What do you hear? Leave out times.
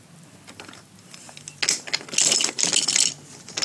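Wooden toy train pushed by hand along wooden track.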